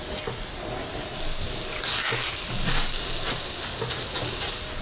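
Ground chicken sausage scooped onto an electric griddle preheated to 350°F, sizzling faintly. A short, louder burst of sizzle comes with a sharp click a little under two and a half seconds in.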